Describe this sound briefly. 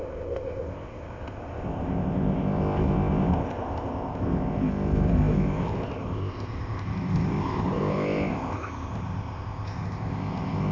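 A car driving on a city street, its engine note and road noise swelling and easing several times as it speeds up and slows.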